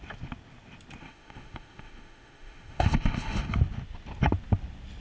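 Sharp knocks and bumps close to the microphone: a quick cluster about three seconds in, then two single knocks about a second and a half later, from fishing gear and a landing net being handled against the railing.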